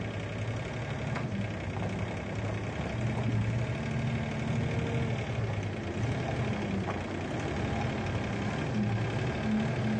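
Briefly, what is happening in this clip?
Kramer 5035 compact wheel loader's diesel engine running as the machine works and manoeuvres, its level rising and falling several times with the load.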